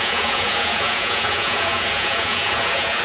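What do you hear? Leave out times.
Water pouring steadily into a closed water tank as it fills, heard from inside the tank as an unbroken rushing hiss.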